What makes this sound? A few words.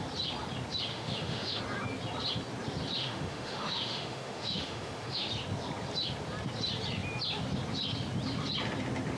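bird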